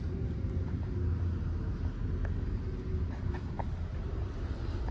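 Steady low rumble of a moving Chevrolet car's engine and tyres, heard from inside the cabin.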